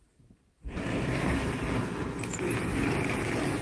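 A large plywood concrete-wall form panel sliding across the plywood form stacked beneath it: a steady scraping noise, about three seconds long, that starts about a second in.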